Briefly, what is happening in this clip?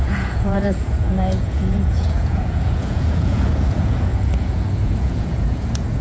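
A steady, uneven low rumble of wind buffeting the phone's microphone on an open beach.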